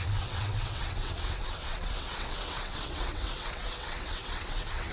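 A wide 2-inch paint brush swishing lightly across an oil-painted canvas in repeated strokes, blending and softening the wet background colours. Faint.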